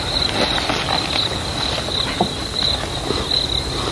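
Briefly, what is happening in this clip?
Steady high-pitched chirring of insects in the bush, with scattered rustles and soft crunches of footsteps pushing through tall grass and brush.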